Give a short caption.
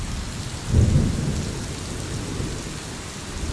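Thunderstorm: steady rain hiss with rolling thunder.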